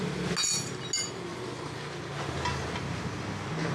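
Steel tyre lever clinking twice against metal, about half a second apart, each clink ringing briefly, as it is taken up to lever a tubeless tyre's bead over a motorcycle rim.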